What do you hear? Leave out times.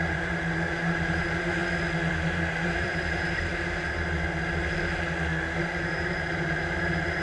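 Drone's electric motors and propellers humming steadily in flight, heard up close from the drone's own camera.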